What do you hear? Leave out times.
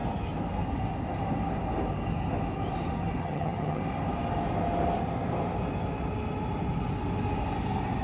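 Dubai Metro train running between stations: a steady rumble with a faint hum.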